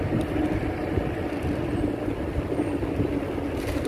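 Steady road and wind noise from moving along a city street, with a low steady hum underneath and a brief click near the end.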